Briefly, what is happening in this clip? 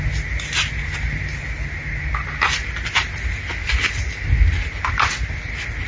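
Alligator clamps of a battery tester being clipped onto the terminals of a 12 V AGM car battery.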